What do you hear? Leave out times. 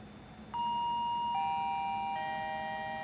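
Railway station public-address chime.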